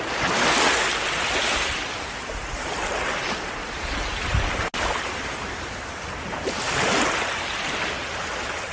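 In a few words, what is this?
ocean waves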